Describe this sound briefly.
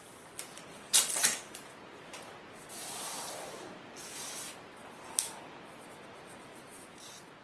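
Blue painter's tape being pulled off the roll in several crackling strips and pressed down onto paper.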